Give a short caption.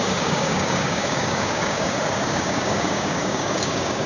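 Water rushing and splashing over the rocks of a small waterfall.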